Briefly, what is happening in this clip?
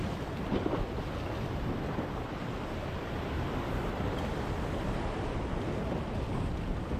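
Ocean surf breaking against and washing over a low rock ledge: a steady rushing of water, mixed with wind buffeting the microphone.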